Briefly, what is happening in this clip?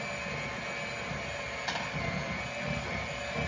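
Electric hand mixer running with a steady motor whine, its beaters churning a thick cream cheese, butter and powdered sugar mixture in a glass bowl.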